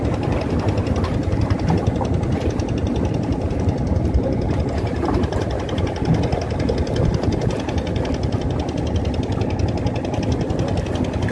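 An engine running steadily, a low rumble with a fast, even ticking.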